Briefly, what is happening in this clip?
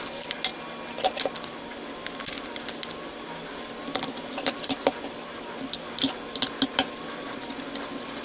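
Handling sounds of a Fluke 117 multimeter having its 9-volt battery replaced: scattered sharp plastic clicks and knocks from the rubber holster, case and battery door.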